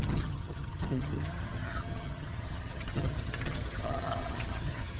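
Car driving slowly over a rough, muddy dirt road, heard from inside the cabin: a steady low rumble of engine and tyres, with a heavy thump about three seconds in as the car jolts over a rut.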